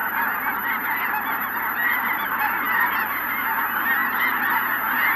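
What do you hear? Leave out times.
A large flock of Ross's geese calling together, a dense, unbroken chorus of honking that slowly grows louder.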